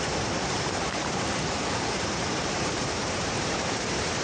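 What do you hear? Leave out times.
Fast mountain river rushing over rocks in rapids, a steady full hiss of flowing water.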